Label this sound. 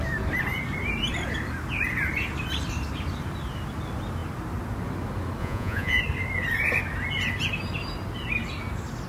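bird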